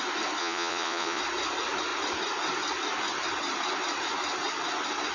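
Steady hiss of background noise with no other sound: the open microphone in a pause of the narration.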